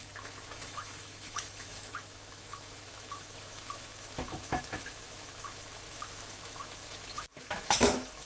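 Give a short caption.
Pot of egusi soup simmering on the stove, a wet bubbling with scattered small clicks as a wooden spoon stirs it, over a low steady hum.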